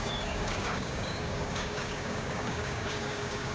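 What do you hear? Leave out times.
Mercedes-Benz car driving slowly along a dirt lane: a steady engine hum with tyres rolling on dirt and gravel.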